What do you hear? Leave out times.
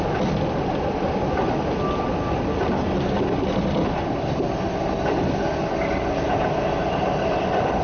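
Keihan electric train running at speed, heard from inside the passenger car: a steady rumble of wheels on rail, with a faint whining tone that comes and goes.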